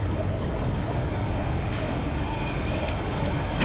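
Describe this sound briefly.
Steady workshop noise with a low hum, and a few scattered metallic clinks of tools and parts being handled at a truck's front wheel hub.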